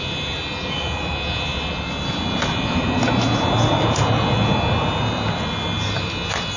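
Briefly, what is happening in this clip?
A steady high-pitched buzz of several fixed tones.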